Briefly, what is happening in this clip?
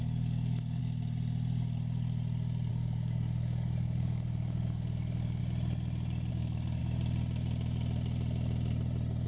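Porsche 991.1 Turbo S twin-turbo flat-six through a Fi Exhaust valvetronic catback with quad tips and catless downpipes, idling steadily.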